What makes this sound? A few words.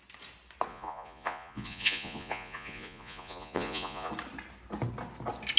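air wrench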